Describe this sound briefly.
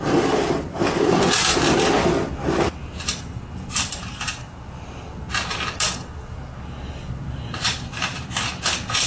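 Delta 10-inch compound miter saw being worked by hand.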